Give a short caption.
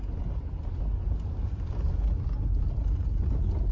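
Car driving along an unpaved road, heard from inside the cabin.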